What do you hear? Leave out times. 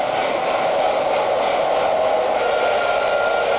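Several model electric trains running around a toy layout: a steady whirring rumble of motors and wheels on metal track.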